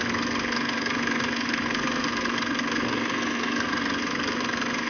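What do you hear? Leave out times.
Steady machine running noise: a constant hum with a whir and hiss above it, unchanging throughout.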